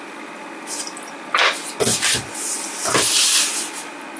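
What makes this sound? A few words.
diffuser button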